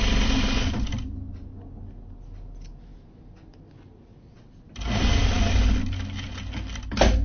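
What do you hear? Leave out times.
Juki industrial sewing machine stitching in three short runs with pauses between them.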